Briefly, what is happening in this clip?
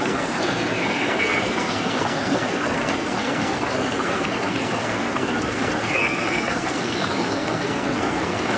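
Steady hiss of background noise, even throughout, with a few faint short high chirps now and then.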